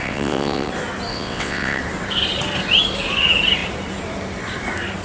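Birds chirping in short high notes, a few at a time, busiest about two and a half to four seconds in, over faint outdoor background noise.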